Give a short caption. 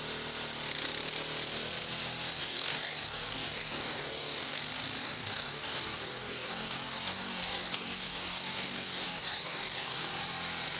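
ATV engines running through mud, their pitch stepping up and down as the throttle is worked, with no let-up.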